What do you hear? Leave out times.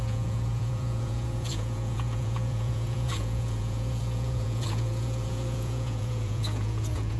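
A compact articulated loader's engine runs under load as the loader pushes silage with a front blade.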